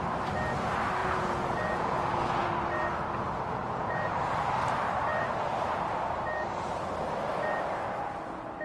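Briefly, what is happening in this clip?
Street traffic rising and falling as vehicles pass.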